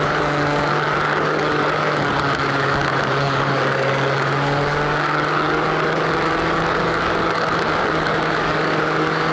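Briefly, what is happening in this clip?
Vintage West Bend two-stroke kart engine running at racing speed, its pitch climbing under acceleration and dropping off when the kart slows, several times over.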